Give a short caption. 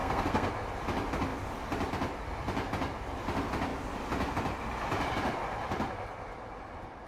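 Passenger train passing over a level crossing: a loud, steady rumble with a rapid clatter of wheels over the rails.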